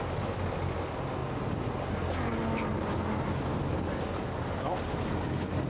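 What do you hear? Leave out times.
Sportfishing boat's engines running steadily under loud wind and water noise on the microphone.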